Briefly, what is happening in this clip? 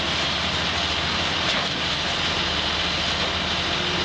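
Kobelco 200 tracked excavator running steadily under load with a constant engine drone, while its bucket crunches and splinters burnt wooden debris in a continuous crackle.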